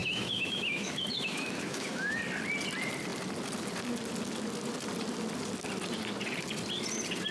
Soundscapes > Nature
Ant Hill recorded with a Røde NTG5.